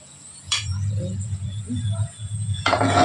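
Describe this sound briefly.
A steel slotted spatula scrapes and clinks against a coated kadai while fried onions are lifted out of the oil.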